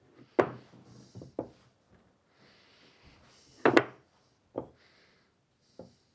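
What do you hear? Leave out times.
Glue-coated sycamore and oak blocks being set and slid into place against each other in a clamping jig: a series of separate wooden knocks with light rubbing between them.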